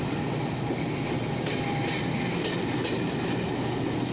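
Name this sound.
train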